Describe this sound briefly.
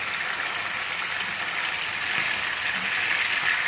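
Chicken pieces frying in hot oil in a nonstick frying pan.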